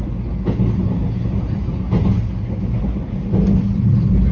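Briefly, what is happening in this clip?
Izukyu 2100 series electric train running, heard inside the front car.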